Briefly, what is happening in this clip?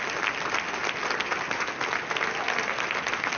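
Audience applauding steadily and at length, with a few voices heard among the clapping.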